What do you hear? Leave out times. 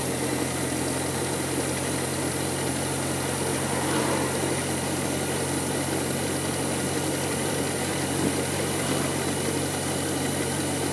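BMW K1100LT motorcycle's inline four-cylinder engine running steadily at a low, even road speed, a constant hum with road noise over it.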